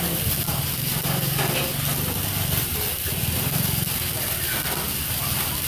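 Two handheld sparklers fizzing and crackling, over a steady low hum.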